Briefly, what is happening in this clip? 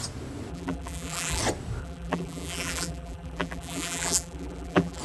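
Detroit straight razor being stropped on a hanging strop: five hissing swishes as the blade is drawn along it, with a light click between strokes.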